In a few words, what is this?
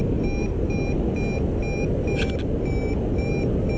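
variometer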